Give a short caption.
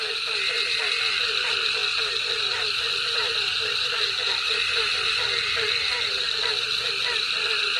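A dense chorus of frogs calling at a pond.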